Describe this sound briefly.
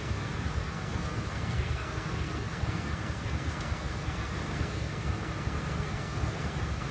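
A tour boat's engine running steadily with a low rumble, over the rush of the wake churning the lake water.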